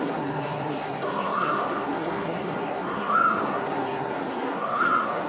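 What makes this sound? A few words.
animal call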